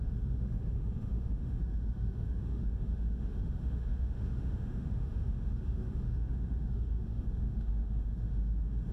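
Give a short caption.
Steady, low cabin noise inside a Boeing 717 in flight: air rushing past the fuselage and the hum of its two tail-mounted Rolls-Royce BR715 turbofans, as the jet descends low over land on its approach to land.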